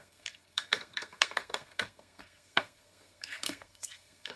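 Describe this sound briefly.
Plastic LEGO bricks clicking and tapping as pieces are picked up from the table and pressed onto the model, with irregular scattered clicks and a few sharper snaps.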